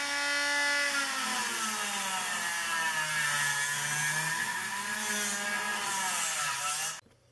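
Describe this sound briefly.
Handheld rotary tool with a small abrasive cutoff wheel spinning up and cutting through a steel Allen key, throwing sparks. Its high whine rises as it comes up to speed, drops in pitch as the wheel bears into the key and recovers.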